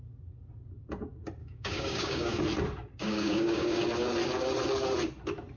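Cordless impact driver driving screws in two runs, a short one and then one of about two seconds, with a couple of light clicks just before.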